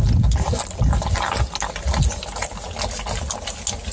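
A litter of 4-week-old beagle puppies lapping and chewing milk-soaked kibble from a steel pan: irregular wet smacking and lapping clicks, with a few low thuds in the first two seconds.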